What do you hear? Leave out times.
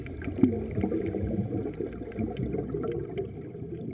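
Muffled water sloshing and bubbling heard through an underwater camera housing just below the surface, rising and falling in swells.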